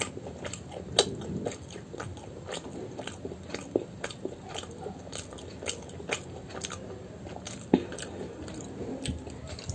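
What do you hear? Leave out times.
A person chewing and biting into crisp fried Indian snacks (kachori and jalebi) close to the microphone: irregular wet clicks and crunches.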